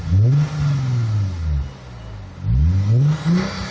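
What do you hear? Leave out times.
Lexus IS 350's 3.5-litre V6 running through a Tsudo SP2 dual axle-back exhaust.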